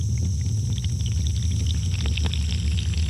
Sound effects > Objects / House appliances
A hydrophone recording of water running from a tap into a washing up bowl.